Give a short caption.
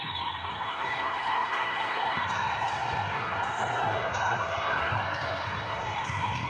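A basketball bouncing on a hardwood court during live play, with sneaker squeaks and players and coaches calling out, heard in a large, near-empty hall.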